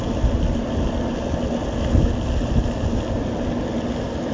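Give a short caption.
Steady mechanical hum with a constant low tone, like a motor running.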